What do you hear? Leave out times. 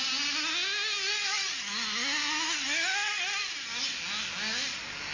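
Gas-powered HPI radio-controlled car's 26 cc two-stroke engine revving up and down again and again as the car is driven around.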